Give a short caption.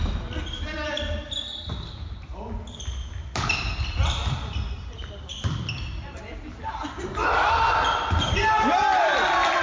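Volleyball being struck during a rally in an echoing sports hall.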